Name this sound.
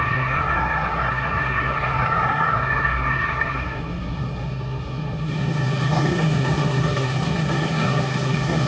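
siren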